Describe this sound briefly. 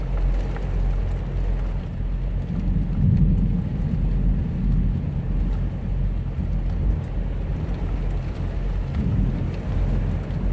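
Heavy rain drumming on a truck cab and its windows.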